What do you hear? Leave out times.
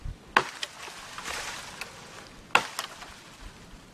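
A Battle Horse Knives Chris Caine survival tool, a heavy chopping blade, chopping into a downed sapling.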